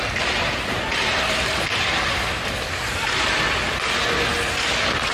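Ice hockey play: skate blades scraping and hissing on the ice in repeated half-second to one-second strokes, with a few sharp knocks of sticks and puck.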